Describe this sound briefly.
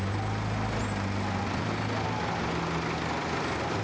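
Engines of classic cars running at low speed as they roll past one after another.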